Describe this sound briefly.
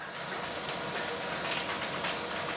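Steady hissing room noise with a faint hum.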